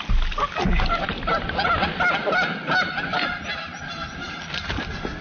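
Geese honking over and over in short calls, with a couple of low thumps about half a second and half a second in.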